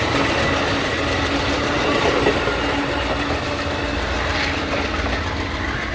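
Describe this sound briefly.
Amtrak Empire Builder passenger train passing at speed. A diesel locomotive's steady low engine drone comes first.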